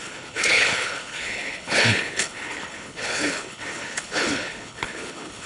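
A person breathing audibly close to the microphone: about five breathy rushes, one every second or so, with a few sharp clicks between them.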